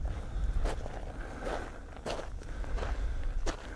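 Footsteps of a person walking over gravelly, stony ground and dry grass, about six even steps roughly 0.7 s apart.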